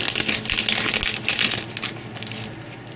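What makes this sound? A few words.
plastic bag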